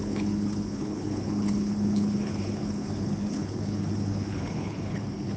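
An engine runs steadily with a low, even drone that does not change.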